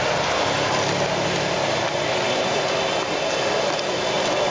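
Loud steady mechanical rushing noise, like a running motor or burner, holding level without a break.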